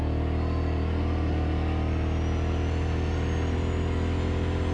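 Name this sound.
ATV engine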